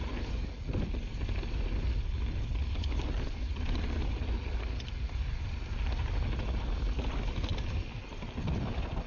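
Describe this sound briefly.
Wind buffeting the microphone of a camera riding on a mountain bike at speed downhill, with tyres rumbling over the trail surface.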